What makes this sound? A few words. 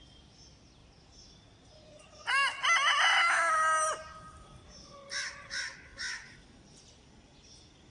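rooster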